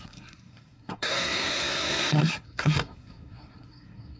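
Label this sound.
power tool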